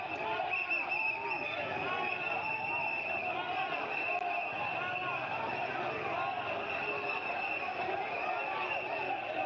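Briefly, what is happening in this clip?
A large crowd of street protesters shouting and chanting, many voices overlapping at a steady loud level. A steady high-pitched tone runs under the voices.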